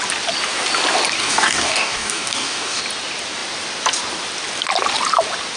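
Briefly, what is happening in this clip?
Kayak being paddled.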